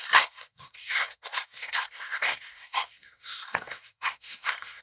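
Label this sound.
scissors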